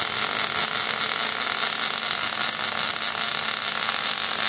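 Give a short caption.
Robot-held MIG welding torch laying a weld on a steel truss.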